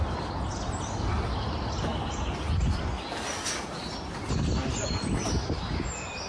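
Small birds chirping in the surrounding trees, with footsteps and handling thumps on a steel mesh floor; the loudest thump comes about three seconds in and a cluster of them around four and a half seconds.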